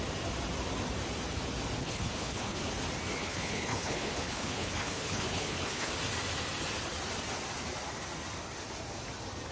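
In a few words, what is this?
waterfall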